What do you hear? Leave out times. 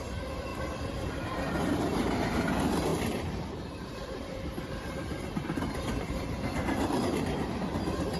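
Freight train cars rolling past close by: a steady rumble of steel wheels on rail with clattering over the joints.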